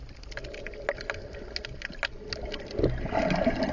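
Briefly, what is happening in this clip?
Muffled underwater water noise from an action camera held below the surface.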